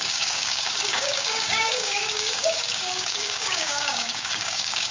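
Flour-coated tilapia fillets frying in hot oil, a steady sizzle.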